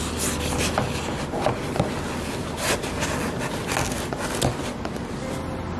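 Handling sounds from packing a picnic bag: a few sharp clicks and taps as a plastic cup and food container are set in place, the loudest about three and a half seconds in.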